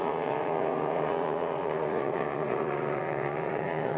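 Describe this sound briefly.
Engines of several racing hydroplanes running flat out, a steady drone of overlapping engine pitches that drift slightly.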